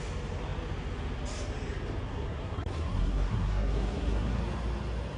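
City street traffic noise: a steady rush with a low rumble that swells in the middle, as of a heavy vehicle passing, and a brief hiss about a second in.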